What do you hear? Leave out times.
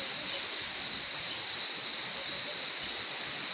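Steady high-pitched hiss that holds level and does not change throughout.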